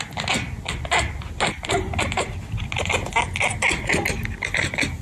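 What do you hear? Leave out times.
A British Shorthair cat chattering: rapid runs of short, sharp clicking chirps with its mouth open.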